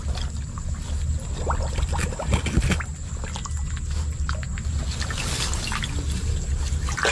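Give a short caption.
Hands splashing and sloshing in shallow muddy water while groping underwater for fish.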